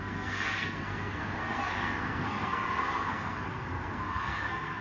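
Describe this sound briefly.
Road traffic: cars passing at intervals over a steady background hum. The loudest pass.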